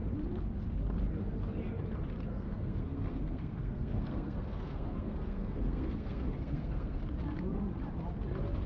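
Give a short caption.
Ambience of a busy pedestrian shopping street: indistinct chatter of passers-by and footsteps on paving over a steady low rumble.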